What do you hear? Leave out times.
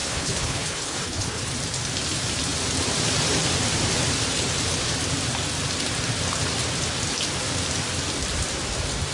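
Hurricane rain pouring down and driven by wind, a dense steady hiss with drops pattering on surfaces.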